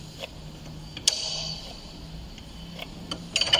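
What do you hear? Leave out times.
Irregular metallic clinks and knocks, some with a short ringing: a wrench loosening the cartridge top cap of a motorcycle fork leg clamped in a bench vise, and steel tools being handled on a metal workbench.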